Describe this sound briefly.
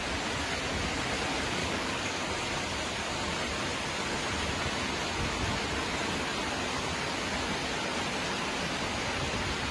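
Heavy hailstorm: hail and rain pelting down in a dense, steady rush of noise.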